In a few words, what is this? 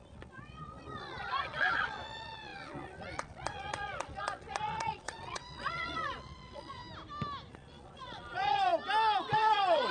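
shouting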